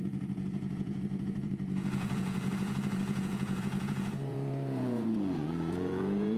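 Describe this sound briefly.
Rally car engines at full throttle. First one car accelerates hard and shifts up through several gears.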